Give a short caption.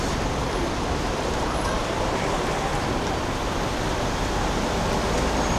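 Steady road traffic noise: the even rumble and hiss of cars passing through a city street.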